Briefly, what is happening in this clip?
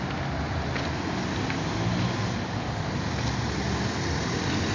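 Busy road traffic heard from a moving vehicle.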